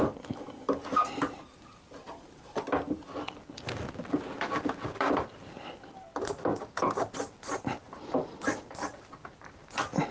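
Irregular scraping, rubbing and sharp clicks as a LiFePO4 cell wrapped in EVA foam tape is pushed and worked down into a battery case, a very tight fit against the neighbouring cells.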